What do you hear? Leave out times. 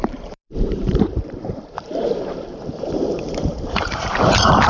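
Seawater sloshing and splashing around a camera held at the surface of the surf.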